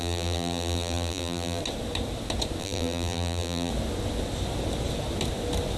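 Sharp plastic clicks and taps from a laptop hinge and its plastic casing being fitted with a small hand tool: a quick run of about eight clicks in the second and third seconds, then one more near the end.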